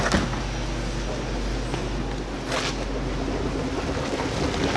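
Lid of a large plastic grape bin being lifted and handled, with two short knocks, one just after the start and one near three seconds in, over a steady hum.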